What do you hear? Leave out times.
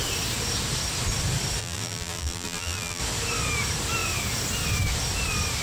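Summer outdoor ambience: insects trill steadily and high.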